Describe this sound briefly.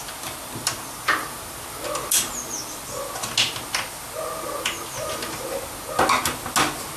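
Close-up handling noise: irregular clicks, taps and rustles as the camera is handled and fingers work at the plastic wiring terminals of an inverter drive.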